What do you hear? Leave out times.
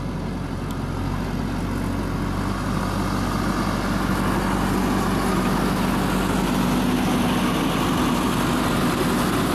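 Diesel engine of a JCB Eco Xcellence backhoe loader running as the machine drives and works its front loader bucket.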